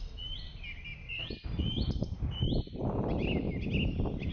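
Birds singing in a forest morning ambience: one bird repeats a short rising whistled note four times, followed by other twittering, over a low rumble that grows louder about one and a half seconds in.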